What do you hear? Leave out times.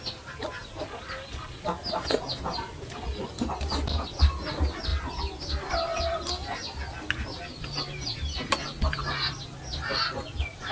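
Chickens clucking, with quick runs of short high chirps throughout.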